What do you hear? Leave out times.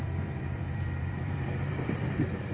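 Caltrain bilevel passenger train rolling past, its wheels running on the rails under a steady low hum.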